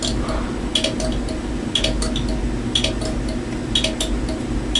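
Relays in a homemade relay clock clicking faintly about once a second as the clock counts, some beats a quick pair or three of clicks.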